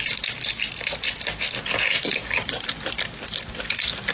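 Raw shrimp being peeled apart by hand and eaten, close to the microphone: a dense run of small irregular crackles and clicks from the shells.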